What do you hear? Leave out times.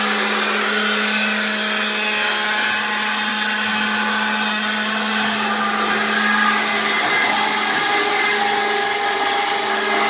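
Rack beam roll forming machine running, with steel strip feeding through its roller stations: a steady mechanical drone with a whine of several held tones.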